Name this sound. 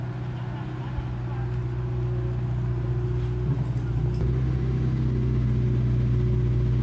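excavator engine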